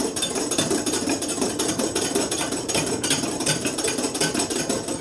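Wire whisk beating thickening egg yolks in a metal bowl: a rapid, steady rhythm of clicks and scrapes as the sabayon for hollandaise is whipped to the point of being ready.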